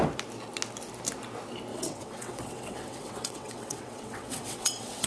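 Small metal corkscrew of a lighter multitool being twisted into a wine bottle's cork: scattered light metallic clicks and scrapes, the loudest just at the start.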